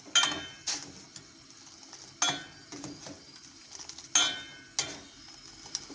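Steel ladle knocking against the side of a stainless steel pot about six times, each a sharp ringing clink, as boiling Kashmiri tea is scooped up and poured back to aerate it.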